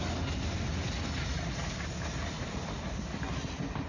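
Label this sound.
diesel train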